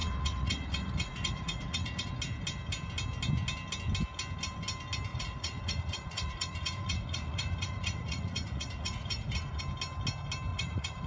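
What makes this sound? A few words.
train horn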